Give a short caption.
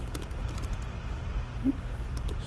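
Typing on a computer keyboard: a run of quick, light key clicks.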